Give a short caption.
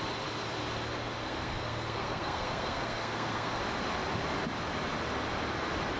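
JR Shikoku N2000 series diesel railcars pulling out under power, their diesel engines running loudly and steadily as the cars roll past along the platform.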